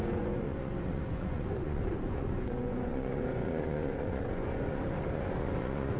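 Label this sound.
car engine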